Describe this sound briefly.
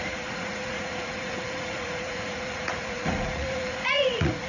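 A vacuum cleaner runs steadily, its whine holding one pitch with a slight waver, while a basketball thuds on the driveway several times. Short bursts of voice come a few times.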